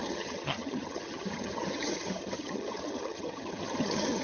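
Water sloshing and splashing around legs as people wade through a knee-deep river, over the steady sound of the river's flow, with many small splashes scattered throughout.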